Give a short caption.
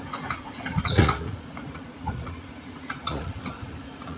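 Mack LR garbage truck running with a steady hum while its Heil automated side arm lifts and dumps a trash cart.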